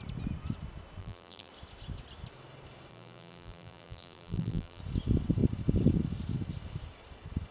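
Small birds chirping and twittering, over gusts of wind buffeting the microphone; the strongest gust comes about five to six seconds in.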